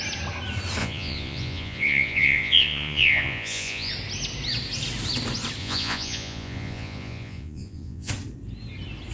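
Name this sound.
bird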